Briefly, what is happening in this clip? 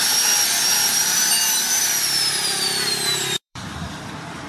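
Electric angle grinder with a sanding disc grinding a steel axe head.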